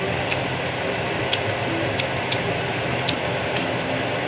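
Close-up mouth sounds of chewing a crisp lettuce leaf wrap: irregular wet, crunchy clicks over a steady hiss.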